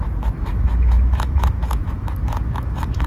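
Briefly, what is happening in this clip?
Lop-eared rabbit munching lettuce and vegetables.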